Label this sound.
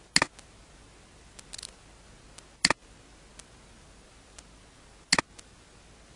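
clicks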